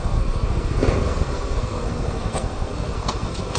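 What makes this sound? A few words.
scooter engine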